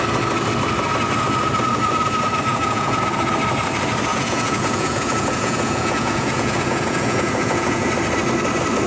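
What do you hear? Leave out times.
Bandsaw with a 3/4-inch carbide-tipped Resaw King blade resawing a board, the dust collector running with it.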